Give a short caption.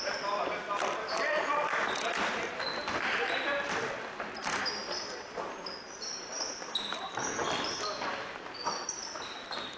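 Basketball game in a sports hall: sneakers squeaking on the court floor in many short high chirps.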